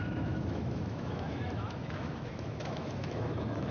Bauabschnitt Antoniusschacht
Kurz vor dem Durchstich. Wir hören das malmen der Teilschnittmaschiene.
1987